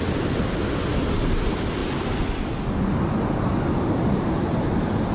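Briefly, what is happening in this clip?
Steady rush of running spring water.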